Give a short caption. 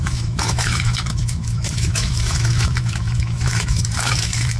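Thin plastic Halloween treat bags crinkling and rustling in irregular crackles as they are unpacked and handled, over a steady low hum.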